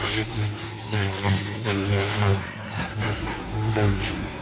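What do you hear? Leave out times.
Align T-Rex 470 electric RC helicopter flying hard aerobatics: a steady low rotor hum with repeated swooshing surges of blade noise, and a thin high whine that rises and falls as the load changes.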